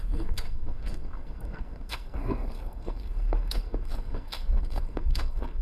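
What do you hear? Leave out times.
Close-miked eating of beef tripe (maodu) in chili oil sauce: wet slurps as strands are sucked in.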